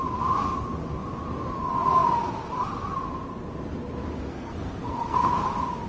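Wind blowing: a rushing noise with a wavering whistling tone that swells and eases about three times, loudest about two seconds in.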